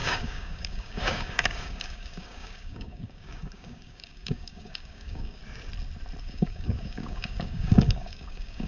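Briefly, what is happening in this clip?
Underwater sound picked up by an action camera on a freediving spearfisher: muffled water movement and low rumbling, with scattered sharp clicks and crackles and a few louder surges.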